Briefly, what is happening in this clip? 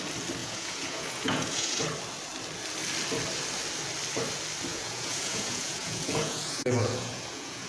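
Egg and milk mixture sizzling in butter in a hot frying pan as a wooden spatula stirs and scrapes it into scrambled eggs, with a steady hiss and scattered short scrapes and knocks of the spatula against the pan.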